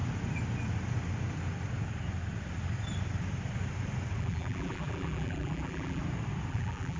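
Road-vehicle engines running in slow traffic through a flooded street: a steady, loud low rumble with a hiss above it.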